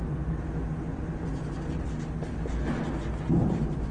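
Marker pen writing on a whiteboard in a run of short strokes, over a low room hum. A brief low vocal hum comes about three and a half seconds in.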